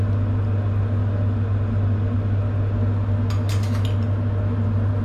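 A few light metal clinks of a ladle against a stainless-steel pot of simmering stew about two-thirds of the way through, over a steady low hum.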